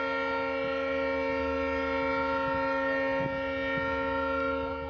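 WDP4D diesel locomotive's horn held in one long steady multi-note blast that cuts off just before the end, over the low rumble of the moving train.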